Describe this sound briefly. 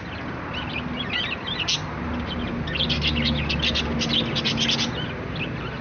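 A flock of budgerigars chirping.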